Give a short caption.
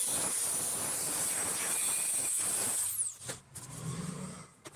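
Die grinder with a cylindrical wire brush running against the combustion chamber of a Honda Dream Yuga motorcycle cylinder head, a steady high hiss as it scrubs the chamber clean.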